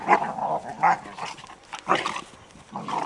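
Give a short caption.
Two dogs, a yellow Labrador and a shaggy black dog, play-wrestling and barking.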